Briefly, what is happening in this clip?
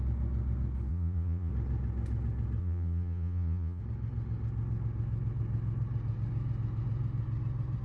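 EMD GR12W diesel locomotive's engine running with a steady low throb as it hauls a train of loaded mineral hopper cars.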